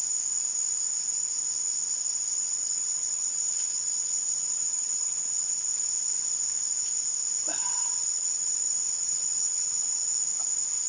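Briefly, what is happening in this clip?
Steady, high-pitched chorus of insects.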